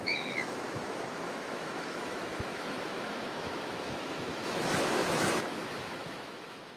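Ocean surf washing onto a gravel beach, a steady wash with one wave coming in louder about five seconds in. A brief high chirp sounds near the start, and the sound fades out at the end.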